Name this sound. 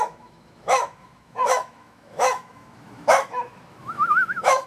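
dog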